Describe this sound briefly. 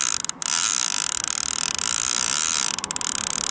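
Fly reel's click-and-pawl ratchet running continuously as a hooked salmon is played on the fly rod.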